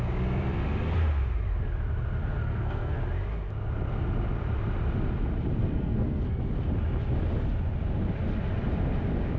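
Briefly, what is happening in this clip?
Motorcycle engine and wind rush heard from the moving bike.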